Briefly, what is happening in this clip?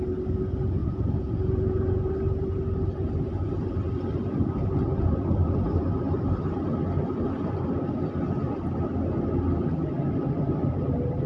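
Car driving at a steady pace: continuous low rumble of engine and tyres on the road, with a faint steady whine.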